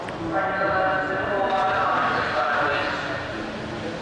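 A person's voice speaking, fainter than the commentary around it.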